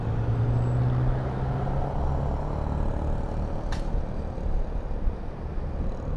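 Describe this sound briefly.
Honda motorcycle running under way in city traffic, its engine hum mixed with wind and road noise on the camera microphone.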